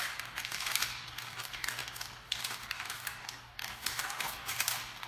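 Hard plastic parts of an automatic soap dispenser and its soap pouch being handled and pulled apart by hand, giving a quick irregular run of clicks, taps and rustles. A low steady hum runs underneath.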